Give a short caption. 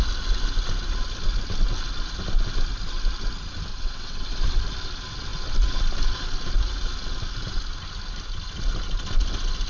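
Bajaj Pulsar RS200 motorcycle ridden over a rough, stony dirt track: its single-cylinder engine runs steadily under uneven low jolts and rattles from the bumpy surface.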